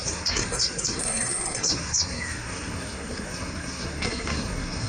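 Caged jilguero finch singing: a quick run of short, sharp, high whistled notes with a buzzy note in the middle over the first two seconds or so, then a few fainter notes about four seconds in.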